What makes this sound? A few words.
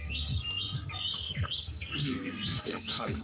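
bird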